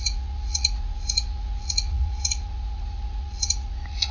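Computer mouse button clicking, about seven faint left-clicks roughly half a second apart with a short pause partway through, each click placing a point of a mask in Blender. A steady low hum underneath.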